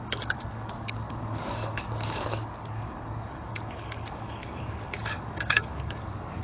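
Metal spoon clinking and scraping against a stainless steel camping bowl while eating, in scattered sharp clinks, the loudest a quick pair about five and a half seconds in.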